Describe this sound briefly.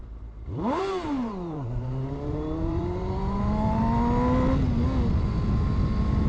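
Kawasaki ZX-6R's inline-four engine riding in traffic.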